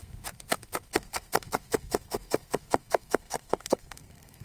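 A knife chopping quickly on a wooden board, dicing onion and garlic: a rapid, even run of sharp taps, about five a second, that stops about four seconds in.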